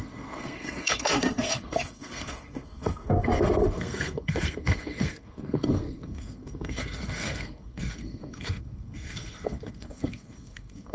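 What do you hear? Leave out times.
Fingers loading rubbed-out flake tobacco into a sandblast briar pipe bowl: soft rustling and handling.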